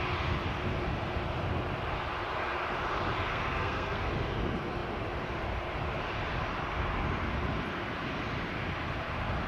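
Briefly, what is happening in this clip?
Boeing 787-9 airliner's twin jet engines running steadily at low power as the aircraft taxis, a continuous jet hum and rumble with faint steady tones.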